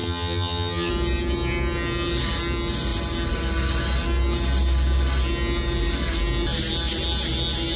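Barber's cordless electric beard trimmer buzzing steadily as it is run over the face, cutting the beard down to zero for a clean shave.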